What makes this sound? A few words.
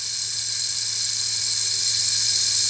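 hiss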